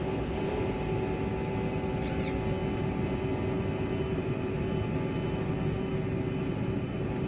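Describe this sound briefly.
Bombardier CRJ regional jet's rear-mounted turbofan engines spooling up to takeoff thrust, heard inside the cabin.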